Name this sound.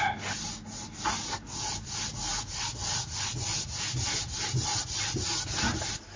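cloth wiping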